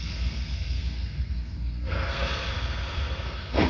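A faint deep breath, a soft airy hiss that rises about halfway through and lasts nearly two seconds, as the patient breathes deeply for a stethoscope lung exam.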